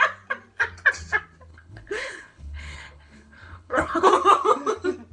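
Young women laughing in short bursts, with a longer, louder stretch of laughter about four seconds in.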